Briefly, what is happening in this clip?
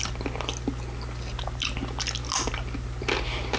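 Close-miked chewing of crispy fried food in a spicy sauce: wet mouth sounds with scattered sharp crunches and clicks.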